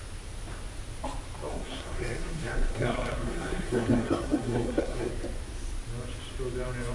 Norton, Malton, UK - Long mat bowls ... Norton rink ...
Long mat bowls ... voices ... heating ... Olympus LS 14 integral mics ...
24 January 2017, ~13:00